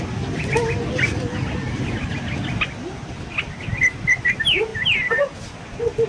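Birds chirping in short, rapid calls, busiest about four to five seconds in, with a few quick falling notes.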